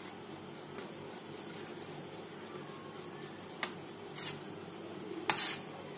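Toasted sandwich pieces and a metal spatula scraping and clicking against a steel plate as they are moved: a sharp click about two thirds of the way in, then two short scrapes, the last one the loudest. A steady low hum runs underneath.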